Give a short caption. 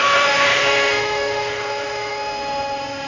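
Radio-controlled scale BO-105 helicopter with a four-blade main rotor flying, a steady whine of motor and rotor.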